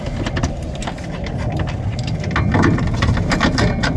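Irregular light clicks and metal taps of hand tools and loosened bolts on a car's exhaust, over a steady low background hum.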